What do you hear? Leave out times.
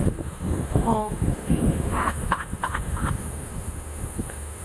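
Indistinct voices talking quietly, with a low rumble and a steady high hiss underneath.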